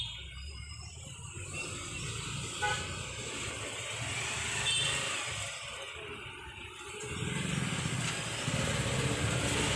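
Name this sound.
road traffic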